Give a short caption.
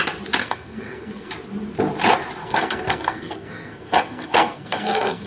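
Colour pencils and their box being handled, giving a string of irregular sharp clicks and knocks as the pencils tap and rattle against each other and the box.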